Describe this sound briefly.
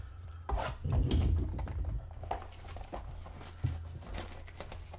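Knocks, clicks and crinkling from a Panini Prizm basketball blaster box being handled and unwrapped.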